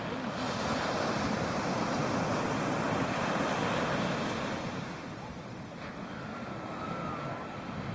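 Ocean surf breaking and washing up the shore: a steady rushing that swells for a few seconds, then eases about four and a half seconds in.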